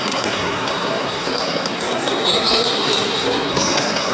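Basketball play on a hardwood court: sneakers squeak in short, high chirps as players cut and stop, over the knocks of the ball being dribbled.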